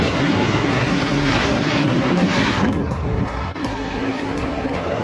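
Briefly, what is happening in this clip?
Loud wind and road noise from a vehicle moving at freeway speed.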